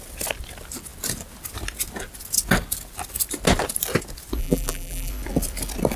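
Hard plastic parts clicking and knocking as a BMW 1 Series cabin filter housing carrier is hooked under and slid into place, with two sharper knocks about two and a half and three and a half seconds in and quieter scraping and handling noise between.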